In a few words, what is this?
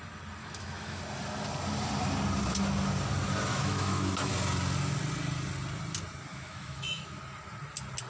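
torque wrench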